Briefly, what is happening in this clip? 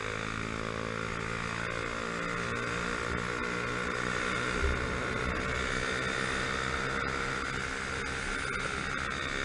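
Motorcycle engine running at a steady road cruise, heard from the bike carrying the camera, under a constant rush of wind.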